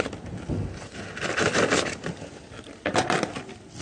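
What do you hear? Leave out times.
A hand brush and dustpan scrape and scratch kiln-dried sand over block paving in short, irregular strokes.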